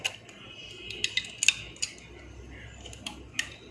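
Irregular sharp plastic clicks and taps, about half a dozen, the loudest a little under two seconds in: a plastic hook working rubber bands over the pegs of a plastic bracelet loom.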